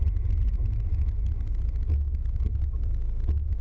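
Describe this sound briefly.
Vehicle engine and road noise heard from inside the van's cab while driving: a steady low rumble that holds evenly throughout.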